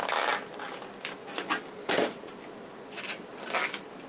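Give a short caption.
Latex modelling balloons rubbing and squeaking under the fingers as they are twisted and tied by hand, in irregular spells with sharp snaps and clicks.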